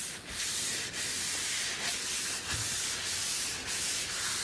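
Oil-soaked paper towel rubbed back and forth over the face of a hardwood cutting board, wiping mineral oil into the wood: a faint rubbing hiss that swells and dips with each stroke, about every half second.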